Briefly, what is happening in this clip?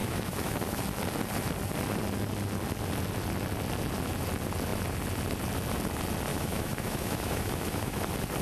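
Small drone's electric motors and propellers buzzing steadily in flight, heard close up from the camera it carries.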